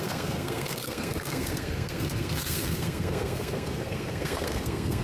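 Steady low rumble inside a car cabin, with scattered crinkles and clicks of a paper food wrapper being handled.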